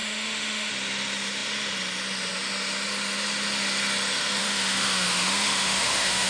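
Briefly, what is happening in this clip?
Turbocharged diesel pulling tractor's engine held at high, steady revs under load.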